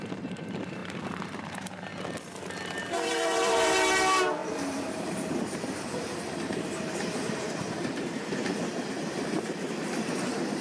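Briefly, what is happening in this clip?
Canadian Pacific Holiday Train passing close by.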